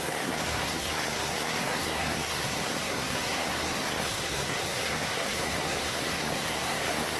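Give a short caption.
Harbor Freight pneumatic needle scaler running steadily, its bundle of steel needles hammering rust and scale off rusted steel.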